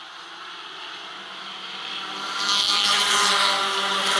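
Four-cylinder stock car race cars running on a short oval track at steady revs. The engine sound grows loud about two and a half seconds in as a car passes close by.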